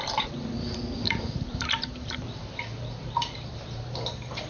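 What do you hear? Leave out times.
Kitchen cooking sounds: liquid dripping and small knocks.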